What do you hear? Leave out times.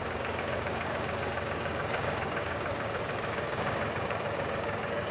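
Tractor diesel engine running steadily with a fast, even clatter, powering the hydraulic loader arm as it lifts a concrete mixer.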